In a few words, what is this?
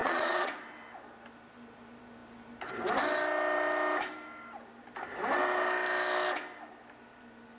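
hydraulic actuator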